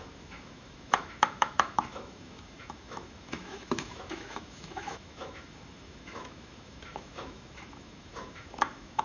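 Small, sharp metallic clicks and taps of steel tweezers working on a pocket-watch chronograph movement. A quick cluster of about five clicks comes just over a second in, lighter scattered taps follow through the middle, and two more clicks come near the end.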